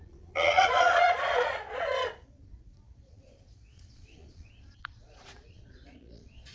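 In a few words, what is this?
rooster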